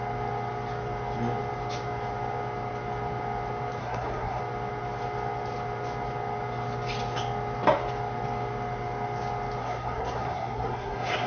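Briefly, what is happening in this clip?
Carnivore 1-horsepower electric meat grinder running steadily with a constant hum as it pushes ground pork through a stuffing tube into a collagen casing.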